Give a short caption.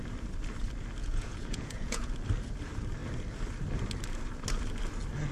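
Mountain bike rolling fast along a dirt trail: a continuous rush of wind over the camera microphone and tyre noise on dirt and gravel, with frequent small clicks and rattles from the bike over bumps.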